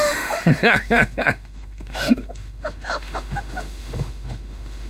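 Three-to-four-week-old puppies yapping several times in quick succession, then softer, high-pitched short whimpers and squeaks.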